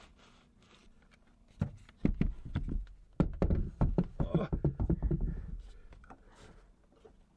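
Irregular knocks, taps and scrapes of hands handling screws and a metal fan-box bracket against wooden framing. The knocks come in a cluster through the middle and there is no drill running.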